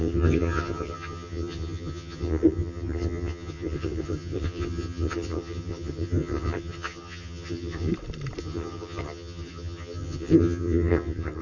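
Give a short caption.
Water heard underwater through a camera housing: a muffled wash of water with a steady crackle of small clicks.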